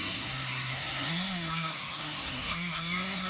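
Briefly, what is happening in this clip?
Chainsaw cutting through a tree trunk, its engine revving up and dropping back again and again as it cuts. Under it a crane's engine runs steadily.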